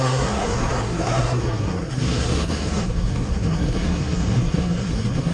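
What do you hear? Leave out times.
Four-cylinder dirt-track race car engine heard from inside the cockpit, revving up and easing off again and again as the car is driven around the track.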